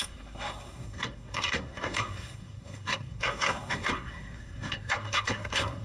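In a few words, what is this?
socket wrench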